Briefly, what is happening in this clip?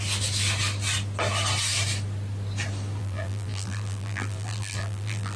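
A dog chewing a cardboard tube.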